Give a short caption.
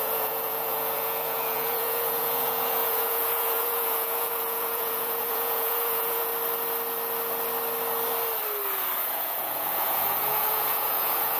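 Electric jigsaw running with its blade cutting into blue foam board.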